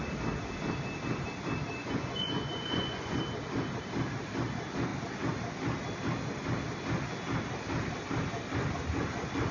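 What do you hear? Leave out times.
GUR-IS PS-ROLL 420 bag-making machine running, its sealing and perforating section cycling in a fast, even rhythm as plastic film feeds through the rollers.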